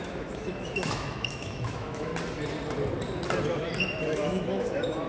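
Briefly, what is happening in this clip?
Badminton play on a gym floor.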